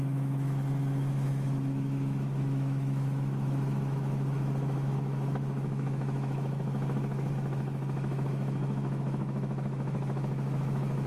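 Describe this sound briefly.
Robinson R44 helicopter heard from inside the cabin during its descent to land: a loud, steady drone of the piston engine and rotors with a strong low hum that holds constant throughout.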